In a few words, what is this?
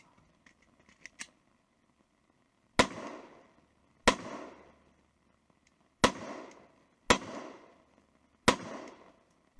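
pistol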